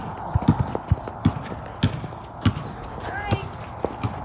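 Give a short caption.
Footsteps on a hard outdoor surface.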